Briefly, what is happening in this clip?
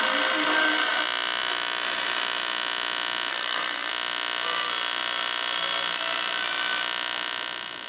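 Homemade LMF501 AM radio receiver's speaker giving a steady hiss and hum as the tuning dial is turned between stations.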